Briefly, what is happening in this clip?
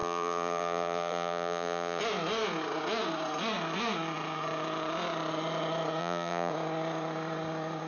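Small nitro engine of an OFNA radio-controlled truck, just started with a drill, running steadily.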